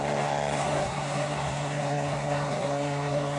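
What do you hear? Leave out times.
Tohatsu 3.5 B2 single-cylinder two-stroke outboard motor pushing a small inflatable dinghy.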